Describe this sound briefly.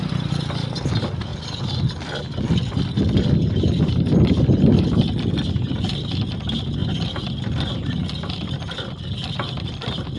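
Camel-drawn cart rolling along a paved road: a steady rumble with continual rattling and clinking from the cart and the camel's harness.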